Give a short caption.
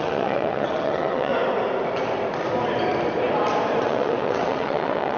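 Badminton racquets striking the shuttlecock in a doubles rally.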